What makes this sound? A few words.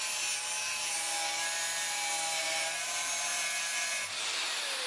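angle grinder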